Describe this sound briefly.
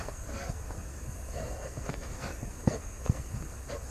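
Pen scratching short strokes on paper along a plastic ruler, with irregular light clicks and taps, over a low steady hum.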